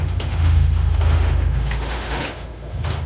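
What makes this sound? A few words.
clicks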